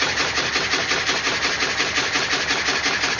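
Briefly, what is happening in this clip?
Old vertical frame saw (gang saw) running and sawing a log, its blade frame moving up and down in a fast, even rhythm with a steady rasping hiss, while ribbed feed rollers push the log through.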